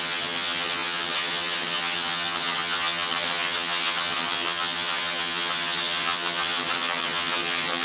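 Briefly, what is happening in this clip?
Pencil lead scratching across paper in rapid back-and-forth shading strokes, laying the sheet down as dark as possible with graphite to make homemade carbon paper.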